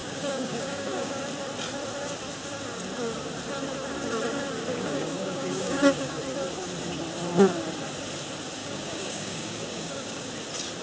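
A flying insect buzzing close by, its pitch wavering as it moves about. Two sharp clicks stand out, about five and a half and seven seconds in.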